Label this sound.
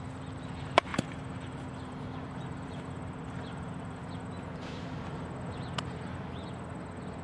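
baseball bat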